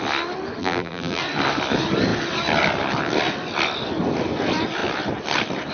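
Electric 700-size RC helicopter (Thunder Tiger Raptor G4 E720) flying 3D aerobatics at a distance. Its rotor blades swish and its motor whines, rising and falling as it manoeuvres, with a thin high whine that comes and goes.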